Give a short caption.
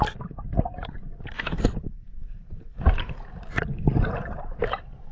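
Underwater sound heard through an action camera's waterproof housing: gurgling water and bubbles, with uneven rushes and short knocks as a freediver kicks and hauls in the float line.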